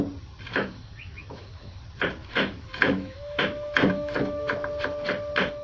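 Kitchen knife slicing garlic cloves on a wooden cutting board: a dozen or so quick, irregular taps of the blade against the board.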